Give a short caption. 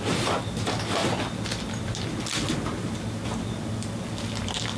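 Sports cards and their packaging being handled: faint, scattered crinkles, rustles and light clicks.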